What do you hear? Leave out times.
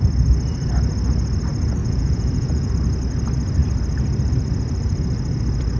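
Mute swans calling.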